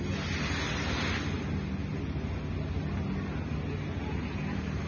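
Steady low drone of a ship's machinery heard on deck, with wind on the microphone; a louder rush of wind noise starts about half a second in and lasts about a second.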